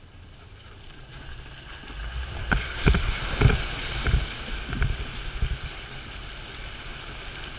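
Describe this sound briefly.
A 2014 Jeep Wrangler Rubicon fording a creek.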